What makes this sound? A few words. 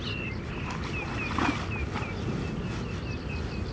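footsteps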